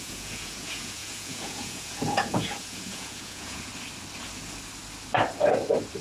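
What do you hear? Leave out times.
Noodles and onions frying in a pan on a gas stove with a faint sizzle, while a metal spatula scrapes and knocks against the pan.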